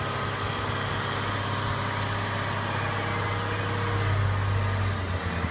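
An engine idling steadily: a low, even hum that drops a little in pitch about five and a half seconds in.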